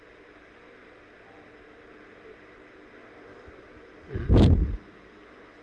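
A steady low hiss of background noise, broken about four seconds in by one loud, muffled thump lasting about half a second.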